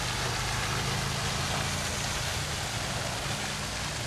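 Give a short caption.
A steady rushing noise, like water or rain, under the low hum of an engine running.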